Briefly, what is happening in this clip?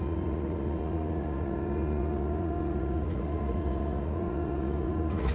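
Mustang skid-steer loader's engine running steadily, with a higher whining tone that comes and goes.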